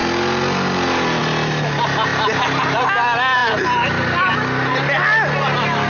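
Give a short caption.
The V-twin engine of a Can-Am Maverick 1000R side-by-side running under way, its revs rising and falling over and over as it is driven.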